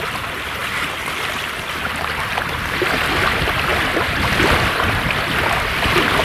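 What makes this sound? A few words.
water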